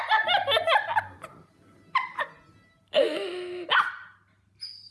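Husky puppy barking and yipping in play: a quick flurry of yips in the first second, two short yips about two seconds in, and a longer drawn-out call that drops in pitch and ends in a sharp bark near the four-second mark.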